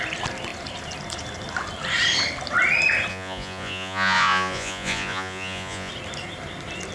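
Muscovy ducklings giving a few faint, short, high calls, one of them a chirp that rises and falls, about two, three and four and a half seconds in.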